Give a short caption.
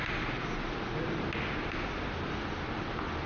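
Steady room noise with a few short, sharp taps, typical of writing on a classroom board.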